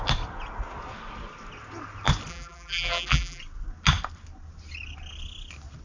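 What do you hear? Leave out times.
Rough stones knocking and clacking as they are set on a stone wall, in sharp separate knocks at irregular intervals, with a chicken clucking.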